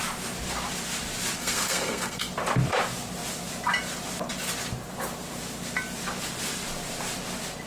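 Metal tongs clinking and scraping on a ceramic plate as sauced pieces of fried meat are set down: a handful of sharp clinks, the loudest about three seconds in, over a steady faint hiss.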